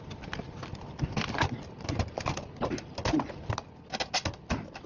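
A metal utensil scraping and knocking around the inside of a round metal baking pan to loosen a deep-dish pizza, with the pan knocking on a wire cooling rack: a string of irregular clicks and knocks, loudest about a second in.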